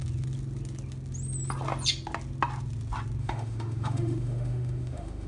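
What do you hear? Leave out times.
Plastic spatula scraping and tapping fried rice out of a hot metal frying pan, with scattered sharp clicks against the pan, over a steady low hum.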